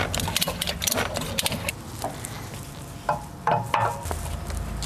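Ratchet tie-down strap being tightened on a motorcycle carrier: irregular clicking and rattling of the metal ratchet buckle and hooks as the webbing is pulled through.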